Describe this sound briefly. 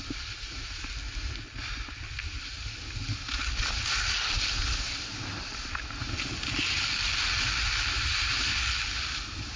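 Skis scraping and carving on firm packed snow, with wind rushing over the microphone.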